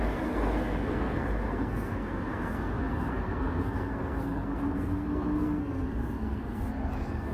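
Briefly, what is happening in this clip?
Street traffic.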